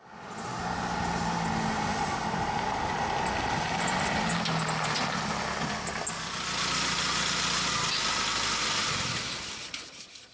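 Nissan Navara ute driving along a sealed road: steady engine and tyre noise whose engine note rises and falls slightly. It fades in at the start and out near the end, with a few short clicks in the middle.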